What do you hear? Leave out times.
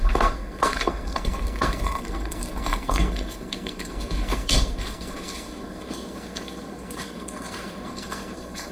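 Dog eating raw ground meat off a wooden cutting board.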